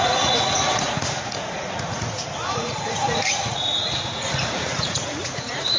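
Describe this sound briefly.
Indoor volleyball rally: the ball being hit, with short high sneaker squeaks on the court, over a steady babble of many voices echoing in a large hall.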